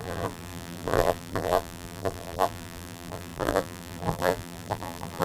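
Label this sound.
paintbrush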